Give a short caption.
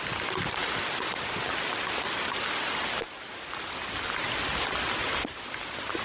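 Steady rain falling, with frequent sharp, irregular taps of drops landing close to the microphone.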